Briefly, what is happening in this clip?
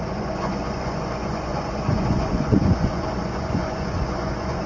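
Scania R480 truck's diesel engine idling steadily while its hydraulic hooklift arm raises.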